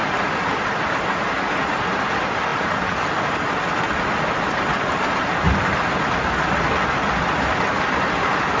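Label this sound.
rain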